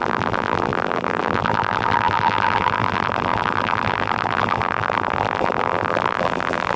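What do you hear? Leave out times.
Steady engine and machinery noise of heavy construction equipment such as excavators and a crane working on site.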